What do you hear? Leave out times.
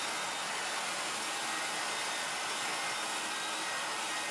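Drapery cleaning machine's vacuum motor running steadily, its suction hose worked over hanging curtains, with a faint whine that wavers briefly.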